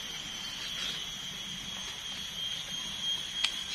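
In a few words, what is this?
gas stove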